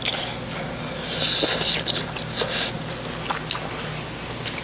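Close-miked eating: slurping saucy noodle strands from a bowl of mala tteokbokki, then wet chewing with small mouth clicks. The two loudest slurps come about one and a half and two and a half seconds in.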